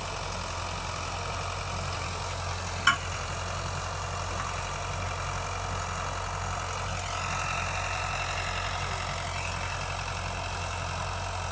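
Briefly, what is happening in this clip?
StrongBull 90 hp tractor's diesel engine running steadily while it pulls a disc harrow.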